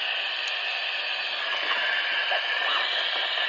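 Steady static hiss from the speaker of a Sommerkamp TS 790 DX CB transceiver, receiving on the 11-metre band around 27.53 MHz between overs with no station clearly coming through.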